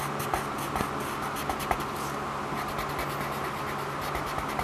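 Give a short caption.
Pencil scratching on paper in quick, repeated short strokes as a drawing is made, over a faint steady low hum.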